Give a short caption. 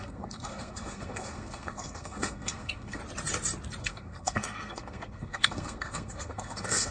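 Close-up eating sounds: crisp bites of raw onion and green chili, wet chewing, and noodle slurping, as a string of sudden crunches and slurps.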